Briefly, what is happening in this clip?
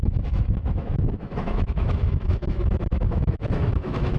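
LMS Ivatt 2MT tank locomotive working hard up the line.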